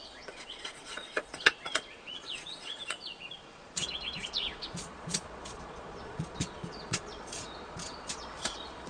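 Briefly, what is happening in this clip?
A blade shaving and scraping a wooden stick in quick, irregular strokes, with sharp clicks as it bites the wood.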